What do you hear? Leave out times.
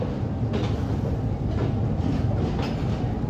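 Passenger express train rolling into a station, heard from an open carriage door: a steady rumble of the running gear with irregular clacks of the wheels over rail joints.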